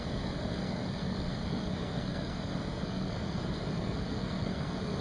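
Steady industrial roar of a crystal glassworks floor, with a constant low hum underneath and no distinct strikes or events.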